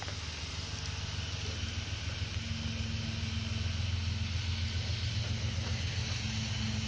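Approaching diesel locomotive: a low, steady engine rumble growing louder, with a steady hum joining about two and a half seconds in.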